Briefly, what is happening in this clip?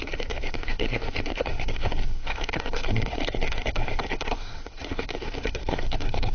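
Gopolar GG86 mechanical keyboard with lubed silent Alpaca linear switches on a polycarbonate plate and OSA keycaps, typed on fast in a dense, continuous run of keystrokes.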